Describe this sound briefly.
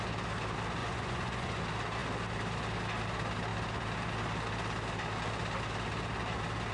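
Powerscreen Chieftain 1700 screening plant running, its engine, vibrating screen and conveyors making one steady, unbroken mechanical hum.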